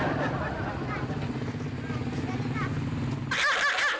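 An engine runs steadily at an even low hum, with faint voices over it. Near the end the sound changes abruptly to loud laughter.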